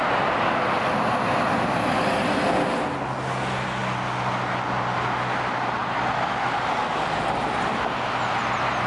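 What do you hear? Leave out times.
Motorway traffic of lorries and cars passing below: a steady roar of tyres on the road.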